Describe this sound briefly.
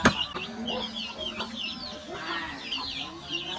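A brood of chicks peeping rapidly and continuously, with a hen clucking low among them.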